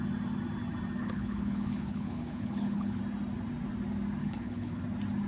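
Steady low hum, with a few faint clicks and taps from a mastiff puppy licking and nudging an ice cube on a tile floor.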